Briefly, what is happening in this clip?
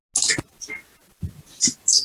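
A few faint, scattered clicks from a computer mouse and keyboard being worked, mixed with faint murmurs, heard through a video-call connection.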